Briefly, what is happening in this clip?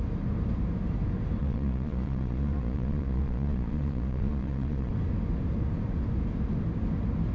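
Steady low rumble of cabin noise inside an Airbus A319, heard from a window seat over the wing as the jet descends on approach: engines and airflow.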